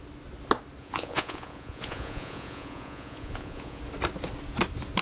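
Handling noise from a plastic battery box as its lid is fitted back on: a scatter of sharp clicks and knocks, several close together, over a faint steady hum.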